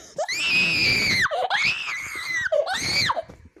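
A person screaming shrilly and loudly, three long high-pitched screams one after another, the last ending about three seconds in.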